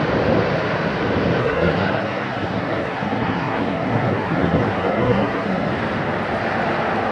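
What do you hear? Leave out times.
Four-engined Airbus A340-300 jet airliner on landing approach, its CFM56 turbofans giving a steady whining jet sound.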